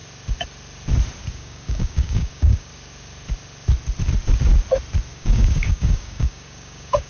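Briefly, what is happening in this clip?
Wind buffeting an outdoor camera microphone: irregular low rumbling thumps that come and go in gusts. A few faint, short chirps sound over it.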